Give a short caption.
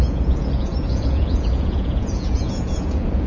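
City park ambience: a steady low rumble of distant traffic with small birds chirping throughout.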